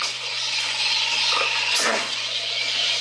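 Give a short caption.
Leaves and branches rustling as a man pushes through dense jungle undergrowth.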